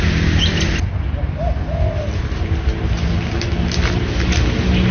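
A dove cooing, two short low coos about one and a half seconds in, over a steady low hum.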